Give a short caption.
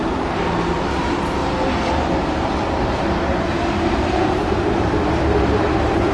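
Dirt-track race trucks running laps at racing speed, their engines a steady loud drone from the pack.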